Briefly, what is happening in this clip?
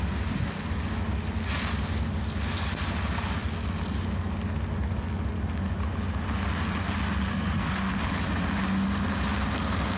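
Ford F-150's 5.0L V8 idling steadily.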